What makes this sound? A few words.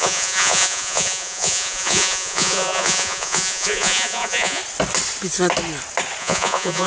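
wood knocking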